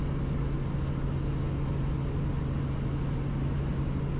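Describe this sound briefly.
Helicopter in flight: loud, steady engine and rotor noise with a constant low hum.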